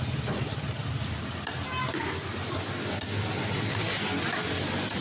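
A knife slicing katla fish on a wooden chopping block, with a few sharp, irregular knocks of the blade against the wood, over a steady hum of street traffic.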